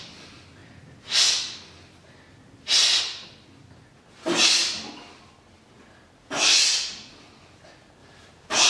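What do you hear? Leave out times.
A man's sharp, forceful breaths, one with each repetition of light warm-up barbell curls.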